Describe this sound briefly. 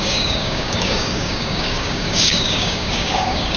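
Small birds chirping now and then, short high falling chirps, over faint steady background noise with a few sharp clicks.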